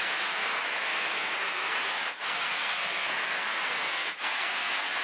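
Rushing water of the Nishiki River pouring over a shallow weir and rapids: a steady white-water hiss that dips briefly twice.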